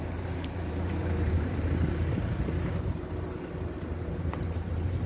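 Wind buffeting the microphone of a handheld camera outdoors: a steady low rumble, with a faint steady hum beneath it and a few light ticks.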